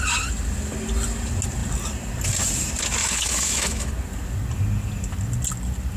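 Eating sounds: chewing and handling of waffle fries, with a crackling stretch about two and a half seconds in that lasts just over a second and a few sharp clicks, over a low steady rumble.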